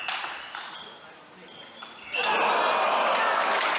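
Celluloid-type table tennis ball clicking off paddles and table in a fast rally, a few sharp hits in the first second. About two and a half seconds in, the hall crowd breaks into loud applause as the point ends.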